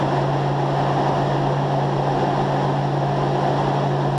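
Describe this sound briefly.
Jet aircraft cabin noise in flight during a parabolic microgravity flight: a steady drone of engines and airflow with a constant low hum, unchanging throughout.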